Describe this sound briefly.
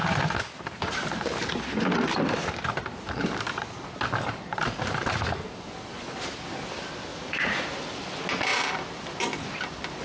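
Hands working on the plastic windscreen washer reservoir and its hose behind a car's front bumper.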